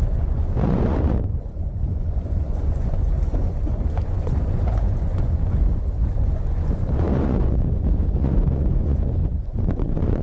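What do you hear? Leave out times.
Wind buffeting the microphone on a small boat in choppy open water.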